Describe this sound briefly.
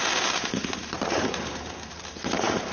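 Brothers Pyrotechnics Swords of Fire Category 3 combination roman candle firing shot after shot.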